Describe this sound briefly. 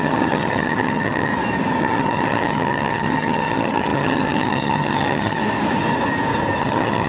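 Double-stack intermodal freight cars rolling past at steady speed: a continuous loud din of steel wheels on rail, with a steady whine held over it.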